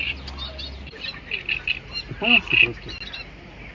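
Birds chirping repeatedly in quick short notes, with one louder call about two and a half seconds in.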